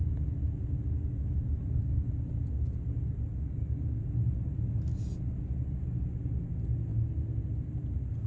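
Steady low rumble inside a moving vehicle's cabin: engine and tyres on an unpaved road.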